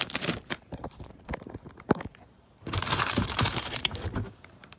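Packaging crinkling and rustling as items are handled and unwrapped: scattered crackles for the first couple of seconds, then a louder burst of crumpling lasting about a second and a half from about three seconds in.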